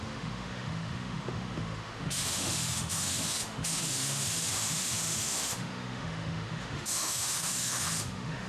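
Gravity-feed paint spray gun hissing as it sprays primer, with the trigger pulled in several passes of a second or two and short pauses between them. A steady low hum runs underneath.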